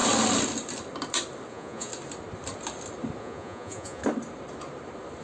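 Umbrella sewing machine stitching for under a second, then stopping. Then a few sharp, separate clicks and light handling noise as the fabric is drawn out from under the presser foot.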